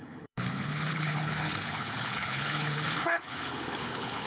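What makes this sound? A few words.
vehicle engine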